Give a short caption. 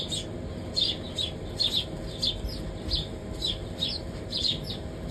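A flock of sparrows chirping constantly.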